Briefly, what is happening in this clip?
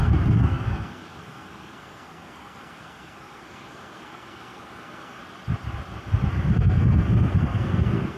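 Domestic cat purring close to the microphone while being held and cuddled.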